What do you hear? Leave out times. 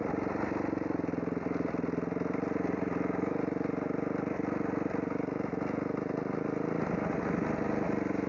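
Off-road motorcycle engine running as it is ridden, its pitch rising and falling with the throttle.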